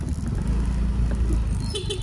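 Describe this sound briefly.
Steady low rumble of riding along a street: wind and road noise on the microphone of a moving vehicle.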